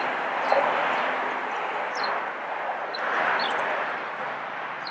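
Steady outdoor background noise with a few short, high, falling bird chirps scattered through it.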